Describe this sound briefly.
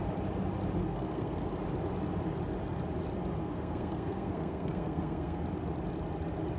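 Subaru Sambar kei vehicle cruising at steady expressway speed, heard from inside the cab. Engine and tyre-and-road noise make an even drone with a steady low hum.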